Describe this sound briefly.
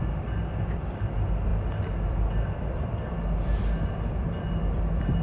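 Approaching Union Pacific diesel freight locomotives running, with the horn sounded to warn track workers on the neighbouring track.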